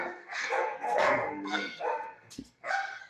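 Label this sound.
dog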